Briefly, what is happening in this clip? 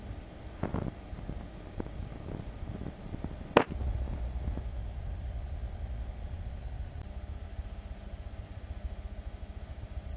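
Single-engine light aircraft's piston engine and propeller heard from the cockpit on final approach: a low steady rumble.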